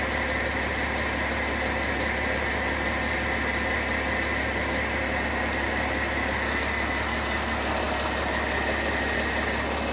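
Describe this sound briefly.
Wrecker tow truck's engine running steadily at idle while it powers the winch, slowly pulling a rolled pickup up an embankment. A low drone with a steady high whine over it.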